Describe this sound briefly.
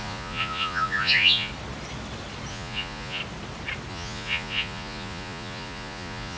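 Birds calling.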